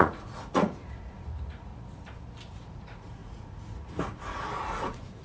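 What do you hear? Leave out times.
Chef's knife slicing thinly through raw chicken breast and knocking on a wooden cutting board: a few sharp taps.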